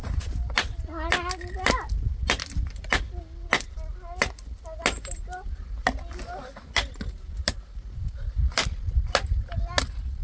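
Sharp hammer blows on stone, about fourteen in a row, roughly one every half to three-quarters of a second with a brief pause about halfway: stones being knocked into shape for a dry-stone wall.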